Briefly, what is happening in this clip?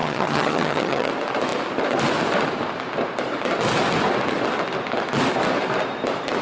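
Aerial fireworks display: a loud, dense, unbroken barrage of bangs and crackling, with bursts overlapping one another.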